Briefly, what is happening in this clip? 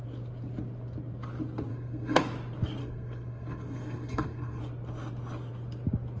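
Small plastic building-brick model being handled and turned on a tabletop: scattered light clicks and knocks of plastic on plastic and on the table.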